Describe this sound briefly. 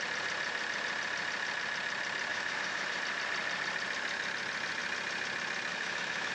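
2013 Ford Ranger's 3.2-litre five-cylinder turbo-diesel idling steadily, with a steady high whine over it.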